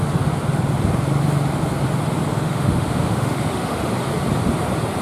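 Surf breaking on the beach with wind buffeting the microphone, and a low motor hum coming and going underneath.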